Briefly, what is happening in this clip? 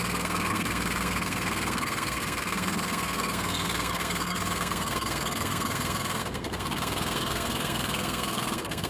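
Foot-pedal hydraulic pump of a car frame-straightening bench running steadily as it raises the bench platform on its lift cylinder.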